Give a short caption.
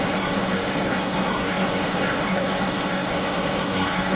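Steady electrical mains hum on the nest camera's audio feed, with a few faint, brief chirps above it.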